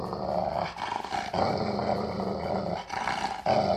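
A recorded dog growling, played into the radio broadcast. It comes in a few long stretches with brief breaks between them.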